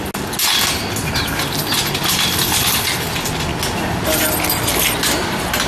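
Metallic clinks and rattles from a wire-grid dish antenna and its feed fittings being handled, a scatter of sharp clicks with the loudest about half a second in.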